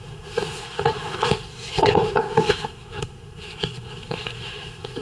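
A cardboard gift box handled by gloved hands as its lid is pulled off: a run of light taps, knocks and scrapes, loudest about one and a half seconds in, then a few faint ticks.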